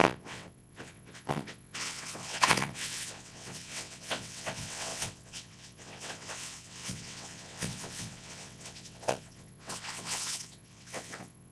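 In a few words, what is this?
packing paper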